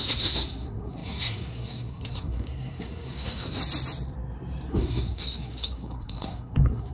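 Small letter beads rattling inside a glass jar as it is shaken in several bursts, then a couple of sharp knocks in the second half as the jar and beads come down on the table.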